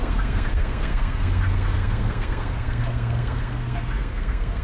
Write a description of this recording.
under the awning of the bar, rainwater runs off into a drain gully, the city, the country & me: june 1, 2012, 99 facets of rain